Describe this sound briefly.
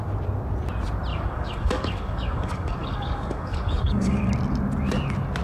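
Tennis racquet striking the ball on serve.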